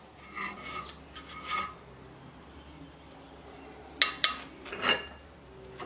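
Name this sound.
rotary tool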